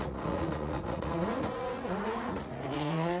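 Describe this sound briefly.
Subaru Impreza 555 rally car's turbocharged flat-four engine revving hard as the car launches and accelerates away.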